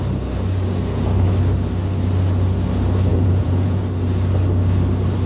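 Steady low drone of a boat's engine running under way, with a haze of water and wind noise.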